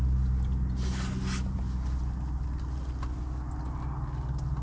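A steady low mechanical hum, with a short rustling scrape about a second in.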